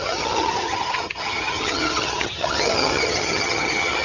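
Electric motor and geared drivetrain of a 1/10-scale RC crawler whining. The pitch holds steady, then jumps sharply higher about two and a half seconds in as the motor speeds up, and stays there.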